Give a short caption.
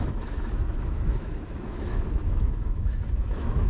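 Wind rushing over the action camera's microphone as a mountain bike rolls along a dirt trail, knobby tyres on dirt, with frequent short clatters and knocks from bumps.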